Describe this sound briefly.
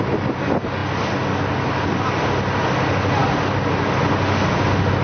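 A waterfall pours loudly up close.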